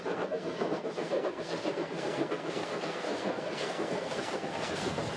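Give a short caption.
Great Eastern Railway Class Y14 0-6-0 steam locomotive passing with a train of short four- and six-wheeled wooden carriages: first the engine working steam.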